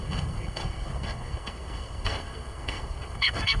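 Hoe blade chopping weeds out of loose soil in a few soft, scattered strikes. Near the end a bird gives a quick series of high, repeated calls.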